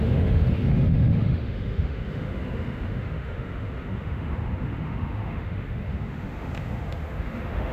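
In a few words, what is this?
wind and surf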